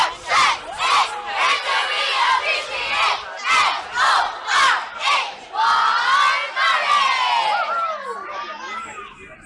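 A group of children chanting together in rhythm, about two shouts a second, then one long drawn-out shout near the end.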